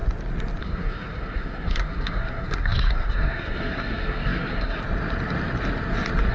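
Skis sliding over snow during a downhill run, a steady rushing hiss, with wind rumbling on the body-worn camera's microphone. There are a few sharp scraping crackles of the edges on snow about one and a half and two and a half seconds in.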